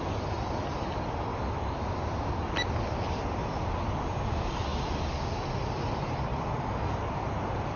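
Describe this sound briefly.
Small toy quadcopter's propellers whirring in flight over a steady low hum and outdoor background noise.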